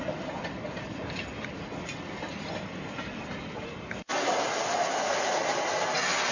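Passenger coaches rolling slowly past, their wheels clicking over the rail joints. About four seconds in the sound cuts abruptly to a louder, steady rushing noise.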